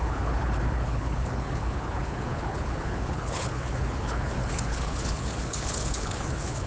Vyžuonos, Lithuania, soundscape with shooting
a soundscape. distant traffic, close dried grass and some occasional shooting